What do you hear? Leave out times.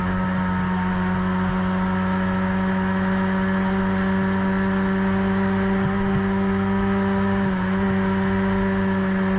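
Kids' ATV engine running at steady revs, heard close up from the machine carrying the camera.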